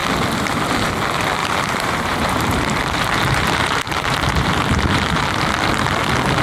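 Heavy rain falling on a wet race track, a steady hiss.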